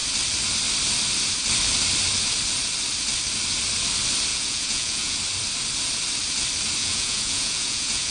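Aerosol can of foaming interior cleaner spraying in one long, unbroken hiss onto a car dashboard.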